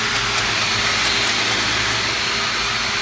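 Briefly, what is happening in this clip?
Steady background hum and hiss.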